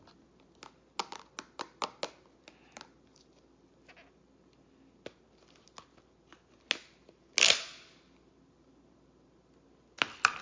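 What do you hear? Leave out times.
Plastic deli tub of thick yellow goo being handled: irregular small clicks and crinkles from the plastic tub and lid, and sticky crackles as fingers poke the contents.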